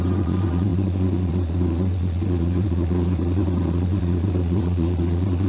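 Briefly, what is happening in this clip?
Steady low rumble picked up by an open microphone on an online video call, with no speech.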